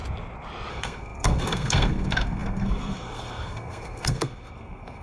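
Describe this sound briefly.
Porch boards knocking and clunking as they are worked loose by hand.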